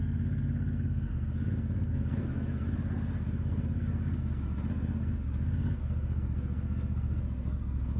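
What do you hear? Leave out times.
2018 Honda Africa Twin Adventure Sports DCT's parallel-twin engine running steadily as the bike rides along a rough dirt track.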